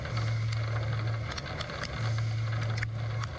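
CNC machining centre drilling cast aluminium with a PCD drill under coolant mist: a low hum in spells of about a second, repeating roughly every two seconds as each hole is drilled, with scattered sharp ticks.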